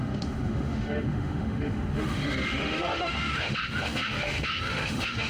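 Steam hissing as it is let into a small single-cylinder steam engine fed from a homemade vertical boiler, starting suddenly about halfway through and then breaking into quick, even chuffs as the engine begins to turn over. A dog gives a wavering whine just as the steam comes on.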